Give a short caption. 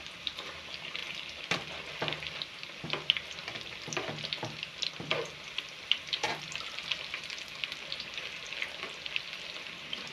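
Vegetable balls deep-frying in hot oil.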